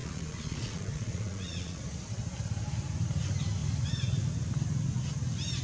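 Outdoor background: a steady low rumble, with short high chirping calls about three times.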